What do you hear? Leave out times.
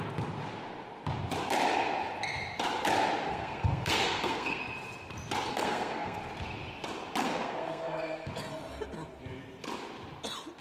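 Squash rally.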